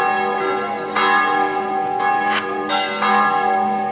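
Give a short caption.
Church bells ringing continuously: many overlapping strikes whose tones hang on and blend into a steady ringing hum.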